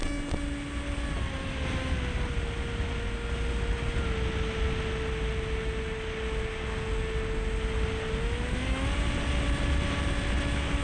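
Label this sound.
model airplane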